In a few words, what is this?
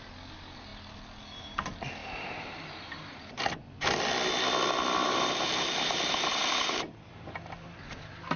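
power tool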